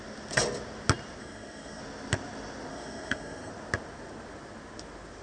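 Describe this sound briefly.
Basketball bouncing on an asphalt court.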